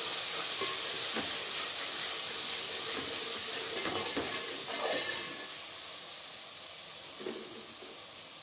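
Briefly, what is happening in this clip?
Whole spices and bay leaves crackling lightly in hot oil in an aluminium pot, with a few clinks against the pot.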